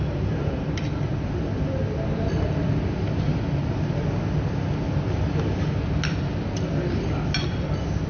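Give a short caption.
A metal spoon clinks sharply against a ceramic plate several times while scooping food, over a steady low background rumble.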